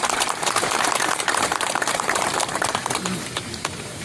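Crowd applauding: a round of many hands clapping that thins out and dies away near the end.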